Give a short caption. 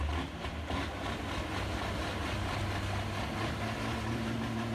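Two diesel semi-truck tractors held at high revs side by side on a drag strip start line, a loud steady engine drone.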